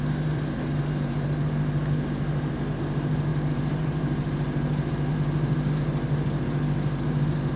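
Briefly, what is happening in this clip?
Steady low machine hum with a constant droning tone, typical of the refrigeration compressor of a rolled-ice-cream cold plate running.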